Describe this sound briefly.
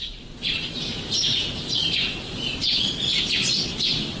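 Small birds chirping faintly.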